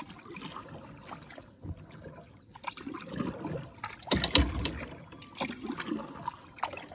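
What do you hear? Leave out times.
Kayak paddle strokes in calm lake water: irregular dips, drips and small splashes and trickles.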